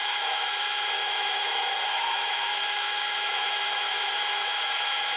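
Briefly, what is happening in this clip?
Metal lathe running at steady speed while turning a small shaft, a constant whine of several even pitches.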